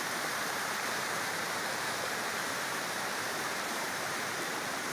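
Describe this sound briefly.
Floodwater from a full, overflowing reservoir rushing over its spillway in churning rapids, a steady unbroken rush of water.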